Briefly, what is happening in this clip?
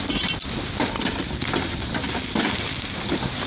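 Camp cooking sounds: scattered clinks and knocks of utensils and cookware.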